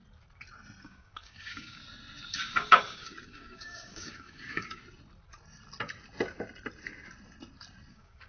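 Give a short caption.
People eating rice and curry with their hands.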